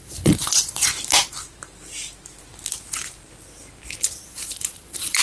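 Slime and its container being handled as the next slime is brought out: a few short crackling, tearing handling noises and clicks with quiet gaps between.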